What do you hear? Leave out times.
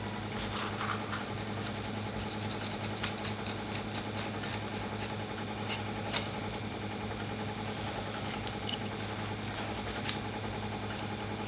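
Fingers pulling apart and working through tightly coiled hair as cornrows are taken down, giving close crackling and scratching in irregular clusters. A steady low hum runs underneath.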